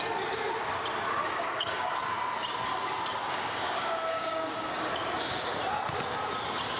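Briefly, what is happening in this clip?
Live indoor basketball game: a basketball bouncing on the hardwood court, sneakers squeaking now and then, and players and spectators calling out indistinctly, all echoing in a large gym.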